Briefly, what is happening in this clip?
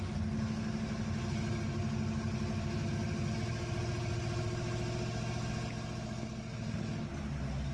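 Lifted 4x4 truck's engine running under load as it crawls up a rock ledge.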